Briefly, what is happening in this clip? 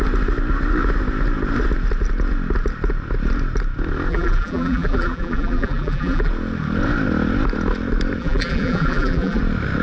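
Off-road dirt bike engine revving up and down as the rider works the throttle through a rough, twisty trail, with clatter and scraping from the bike bouncing over the ground and brushing past vegetation.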